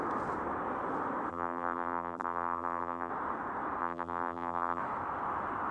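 Jet engine noise from a McDonnell Douglas MD-11F freighter's three GE CF6 turbofans as it climbs away after takeoff: a steady, even rushing sound with no rise or fall.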